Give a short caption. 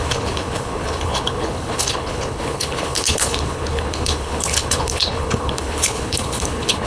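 Close-miked crackling and clicking of a cooked tiger prawn's shell being pulled apart and peeled by hand, with soft chewing.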